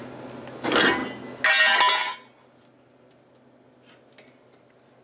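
Sheet-steel truck body parts clanking as they are handled against the rusty floor support, two loud metallic clatters about a half and one and a half seconds in, the second ringing briefly, followed by a couple of faint ticks.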